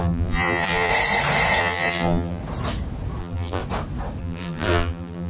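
Water pouring, a steady splashing hiss for just under two seconds, followed a few seconds later by a single sharp click.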